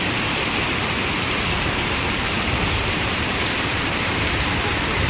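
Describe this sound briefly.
Heavy rain pouring down steadily: a dense, even hiss of a downpour.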